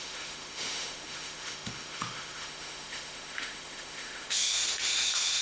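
Lego Technic crane claw working as it closes around a TV remote: a few faint plastic clicks, then a louder mechanical noise lasting a little over a second near the end.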